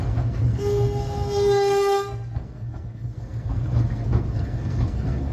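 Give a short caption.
Narrow-gauge train running steadily along the track, its engine a constant low hum.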